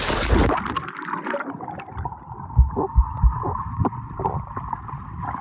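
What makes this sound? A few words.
water splash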